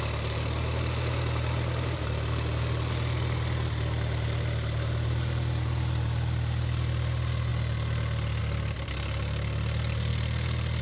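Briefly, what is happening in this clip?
Pitts aerobatic biplane's piston engine starting.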